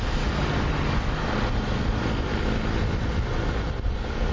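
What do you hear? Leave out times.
A motor vehicle engine running close by on the road, under a heavy low rumble.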